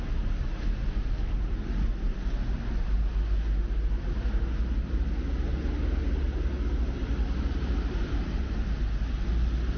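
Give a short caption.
City street traffic noise: a steady low rumble of passing vehicles.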